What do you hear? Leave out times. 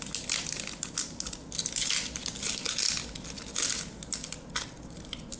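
A foil-wrapped Magic.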